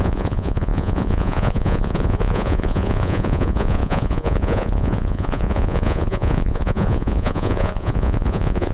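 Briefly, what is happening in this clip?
KTM Duke 390 motorcycle riding at speed, heard as loud, steady wind rush on an action camera's external microphone with the engine running underneath.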